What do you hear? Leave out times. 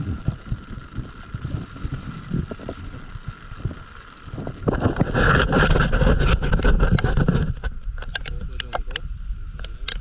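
Paddle strokes and water noise on a stand-up paddleboard, heard as low uneven knocks.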